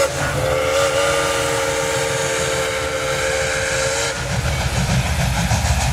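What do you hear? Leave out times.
Whistles of Southern Railway steam locomotives 630 and 4501 running double-headed.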